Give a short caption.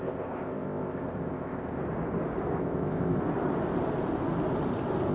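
Jet noise from Blue Angels F/A-18 Hornet fighters flying past: a loud, continuous rushing rumble with no clear pitch.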